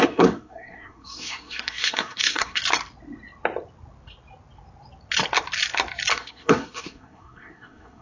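Crackling and crunching of hands working small succulent cuttings into a bowl of dry potting mix under dry fibrous mulch, in short clusters: a loud burst at the start, more about one and a half to two and a half seconds in, and a louder cluster around five and a half seconds in.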